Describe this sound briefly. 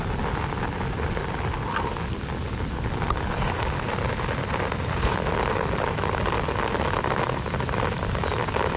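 Steady rain falling on shallow marsh water, an even, dense patter with a few sharp ticks of single drops.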